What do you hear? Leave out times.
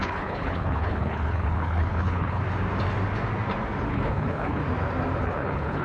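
Sydney electric tram car 24s running slowly along the track, its wheels rolling on the rails with a low hum and a few faint clicks.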